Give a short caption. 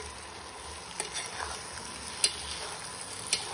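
Wooden spatula stirring and tossing rice noodles in a frying pan, the food sizzling gently.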